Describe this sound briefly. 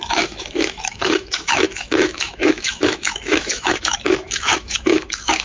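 Matcha-powder-coated ice being bitten and chewed close to the microphone: rapid, crisp crunching and cracking. First it is a thick piece of ice.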